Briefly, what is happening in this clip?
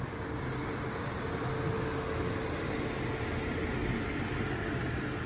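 Electric locomotive and passenger coaches of an Indian express train rolling past at low speed.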